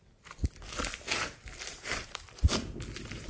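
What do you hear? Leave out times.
Hands kneading, stretching and pressing a large mass of glossy slime mixed with floam beads: irregular sticky crackles, pops and squelches, with a couple of short pauses.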